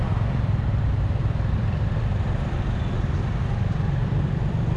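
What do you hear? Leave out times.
Steady city street traffic noise, a continuous low rumble of passing vehicles.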